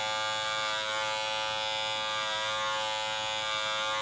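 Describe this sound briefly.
Cordless hair clipper buzzing steadily as it cuts short hair.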